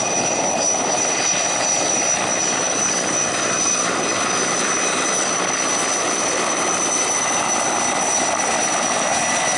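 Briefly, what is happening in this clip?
Sikorsky S-64 Skycrane heavy-lift helicopter hovering low over the sea while drawing water through its snorkel: a dense steady rotor rush with a thin high whine from its twin turboshaft engines.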